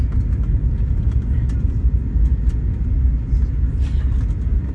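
Airliner cabin noise while taxiing: a steady low rumble from the engines and rolling wheels, with scattered light clicks and rattles.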